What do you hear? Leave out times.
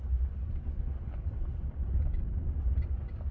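2004 Range Rover HSE driving along a dirt trail: a steady low rumble of tyres on the dirt and the engine, with scattered knocks and rattles over the bumps.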